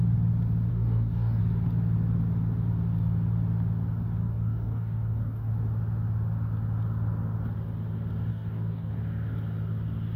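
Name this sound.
engine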